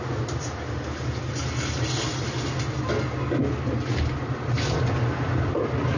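Water poured from a plastic mineral-water bottle, with the plastic crackling as it is handled and squeezed, sharpest in a few short crackles near the end.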